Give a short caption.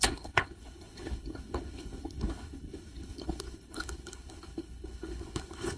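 Close-miked chewing and biting of sauce-covered barbecue pork ribs, with wet mouth smacks and clicks scattered throughout.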